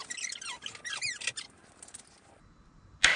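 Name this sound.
wrench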